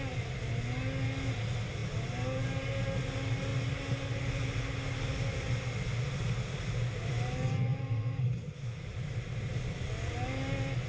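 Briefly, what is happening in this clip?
Two-stroke snowmobile engine heard from the sled itself.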